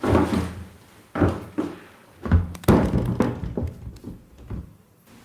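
Foley artist's bumps and thumps acted out for a drunk man stumbling as he tries to sit down in a bathroom: a string of about seven heavy knocks and thuds over six seconds, bunched and loudest about two and a half to three and a half seconds in.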